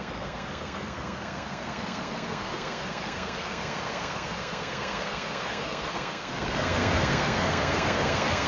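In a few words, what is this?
waterfall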